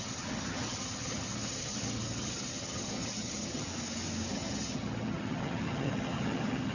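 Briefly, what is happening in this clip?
Passenger train coaches rolling slowly past on the rails, with a steady low hum throughout.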